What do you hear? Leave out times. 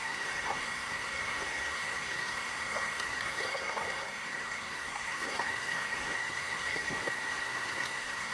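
Underwater ambience as picked up by a submerged camera: a steady hiss with scattered faint clicks and pops, and a few sharper clicks.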